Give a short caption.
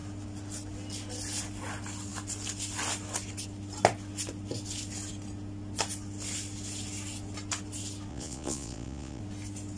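Soft papery rustling of thin lumpia wrappers being peeled apart and rolled by gloved hands, with a few sharp clicks.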